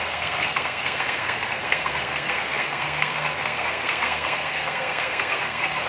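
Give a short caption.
Road bike's rear tyre spinning on an indoor trainer as it is pedalled: a steady whirring hiss with a low hum that comes and goes.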